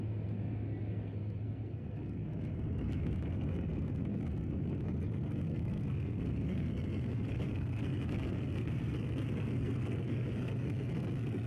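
Cabin noise of an Airbus A320-family jet during its landing roll on the runway: a steady, loud rush of engine and airflow over a low hum, growing a little louder about two and a half seconds in.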